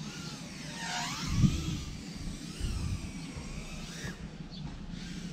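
Small FPV quadcopter's motors and propellers whining as it flies past, the pitch sweeping down and back up several times. It is loudest about one to one and a half seconds in, with a low thud at the peak.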